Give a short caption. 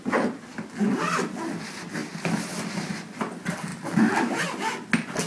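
Soft-sided fabric suitcase being zipped and handled: irregular zipper rasps and fabric rubbing, with a few sharp knocks as the case is tipped over onto its side.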